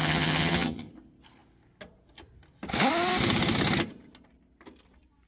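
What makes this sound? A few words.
impact wrench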